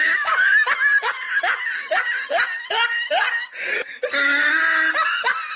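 Loud human laughter: a long run of short, pitch-swooping 'ha' bursts, about two to three a second, with a longer held vocal sound in the middle.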